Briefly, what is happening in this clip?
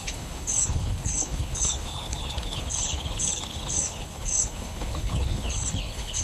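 Songbirds chirping over and over in quick short high notes, with buzzy trills in between, over a low background rumble.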